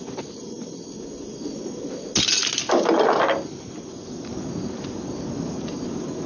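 A wooden block thrown against a glass window pane hits with one sharp crack of breaking glass about two seconds in, leaving the pane cracked, followed by about a second of clattering that dies away.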